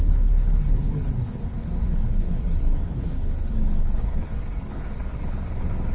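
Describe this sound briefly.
MAZ 206 city bus heard from inside the passenger cabin, its engine and drivetrain running as it drives.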